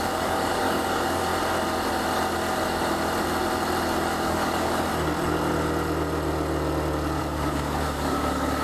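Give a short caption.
Honda Cross Cub CC110's small air-cooled single-cylinder four-stroke engine running under way, with wind and road noise.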